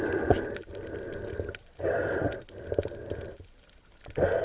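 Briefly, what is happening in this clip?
A snorkeler breathing through a snorkel tube.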